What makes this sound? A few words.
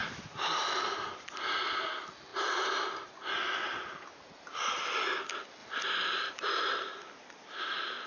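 breathing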